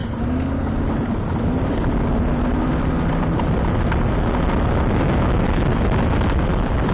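Land Rover comp safari car's engine running hard under load, heard loud from inside the cab, with the wavering note of the engine under a dense noise of tyres working through mud and water.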